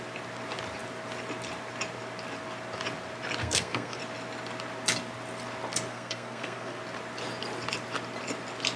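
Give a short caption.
Close-miked eating by two people eating fried milkfish and rice with their hands: scattered wet clicks and smacks of chewing and of fingers in the rice.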